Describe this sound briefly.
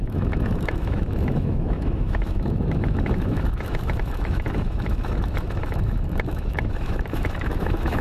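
Mountain bike riding fast down a dirt trail: tyres rolling over dirt, with the bike rattling and clattering over bumps and wind buffeting the chest-mounted microphone.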